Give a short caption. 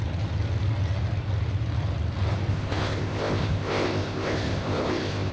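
Engines of a field of demolition derby cars running together, a loud, steady, deep rumble.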